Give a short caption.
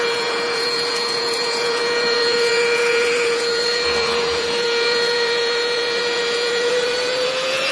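Enolux LPMY-017 handheld dust-mite vacuum cleaner running as it is passed over bedding: a steady motor whine over the hiss of air.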